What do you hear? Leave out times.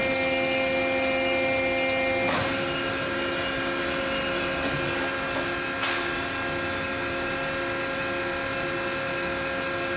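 Ercolina CNC mandrel tube bender working through a bend cycle. Its steady motor whine changes pitch each time a new stage starts, with sharp mechanical clunks at each change.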